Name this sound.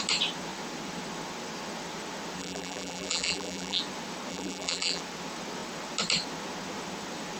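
computer mouse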